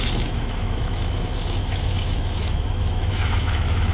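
Garden hose water jet hissing and splashing on the lawn in several bursts as the spray sweeps across the grass, over a steady low rumble.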